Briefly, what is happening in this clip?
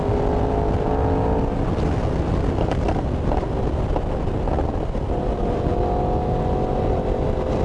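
Yamaha R1 sport bike's inline-four engine accelerating hard.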